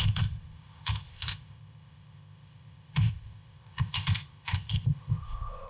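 Computer keyboard keys typed in short runs of clicks, with a pause of about a second and a half in the middle, over a steady low hum.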